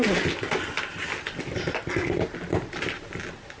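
Cardboard box flaps being pulled open and the plastic-bagged contents shifting, giving a run of irregular crackles, rustles and light knocks, the sharpest near the three-quarter mark.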